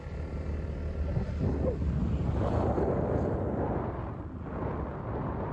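Wind buffeting the microphone over the low, steady rumble of a moving vehicle, swelling and easing in gusts.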